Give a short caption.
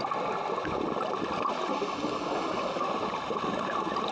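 Underwater sound through a camera housing.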